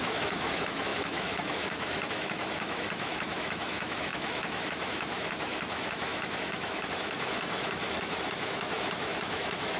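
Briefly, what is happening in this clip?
Heidelberg Speedmaster SM 52 five-colour sheet-fed offset press running, a steady mechanical noise.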